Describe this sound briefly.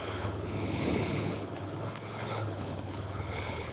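Motorcycle engine running steadily at low revs as the bike creeps slowly across a car park.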